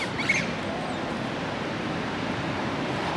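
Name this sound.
animal call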